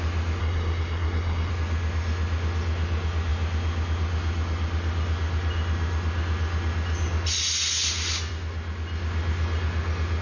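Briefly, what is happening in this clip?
Standing diesel commuter train idling with a steady low drone. Its air brakes give short bursts of hissing.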